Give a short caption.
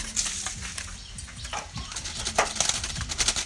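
Caged birds moving about and fluttering in a wire cage: irregular rustles and wing flaps, with a couple of short high chirps.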